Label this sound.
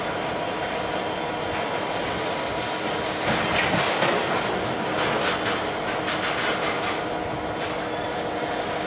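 freight train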